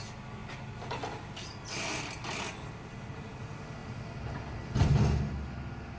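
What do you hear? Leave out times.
Truck engine running steadily to drive a Palfinger PK 10000 truck-mounted knuckle-boom crane as it lifts and swings a clamped stack of concrete blocks.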